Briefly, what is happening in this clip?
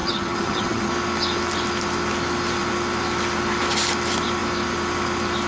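Air-conditioning unit humming steadily.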